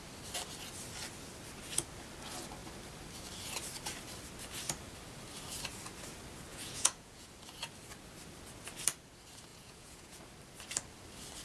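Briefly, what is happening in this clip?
Trivia cards being slid off the top of a stack one by one.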